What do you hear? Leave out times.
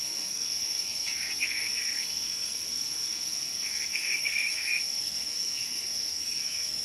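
A steady, high-pitched insect drone runs on.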